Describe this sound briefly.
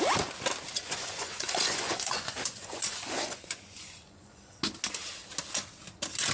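Camp cookware and gear being handled.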